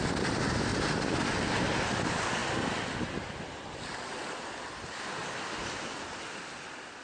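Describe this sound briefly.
Surf of the Sea of Azov breaking and washing up on a sandy shore, with wind buffeting the microphone.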